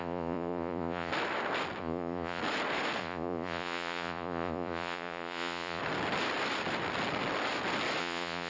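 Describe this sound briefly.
Steady loud wind rush from airflow buffeting the GoPro's microphone on an FPV aircraft in flight.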